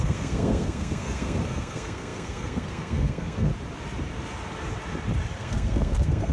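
Wind buffeting the camera's microphone while cycling: a loud, uneven low rumble that swells and dips.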